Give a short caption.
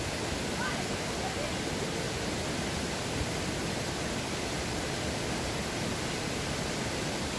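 Small waterfall pouring over a stone weir and rocks into a pool, a steady unbroken rush of falling water.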